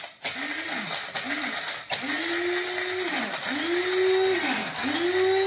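Electric blade coffee grinder pulsed on and off six times while grinding coffee beans. The motor speeds up and winds down with each press, with a gritty rattle of beans against the blade. The first three pulses are short and the last three last more than a second each.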